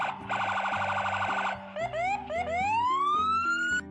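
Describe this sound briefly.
Police car siren cycling through its patterns.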